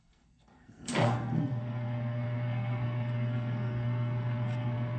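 Bench metal lathe switched on with a click about a second in. Its motor and gear drive then run with a steady hum, the spindle turning slowly for single-point thread cutting.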